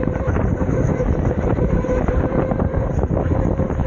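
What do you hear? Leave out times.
Onboard sound of a rental go-kart driven at speed: a steady motor whine over rumbling tyres and chassis rattle, with wind buffeting the microphone.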